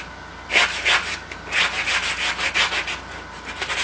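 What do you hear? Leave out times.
A small wooden disc rubbed by hand on a sanding block to smooth its edges: rapid back-and-forth scratchy strokes in several spells, with short pauses between.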